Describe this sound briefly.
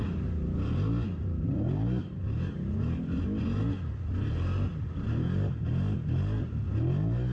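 Can-Am Renegade XMR 1000R ATV's V-twin engine revving up and down over and over.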